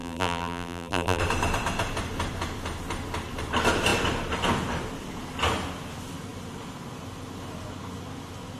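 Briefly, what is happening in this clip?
Tracked excavator's diesel engine running steadily while it breaks down a concrete building frame.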